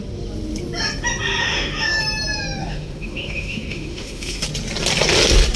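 A bird's long call in the background, lasting about two seconds and falling in pitch; near the end, a louder burst of rushing noise.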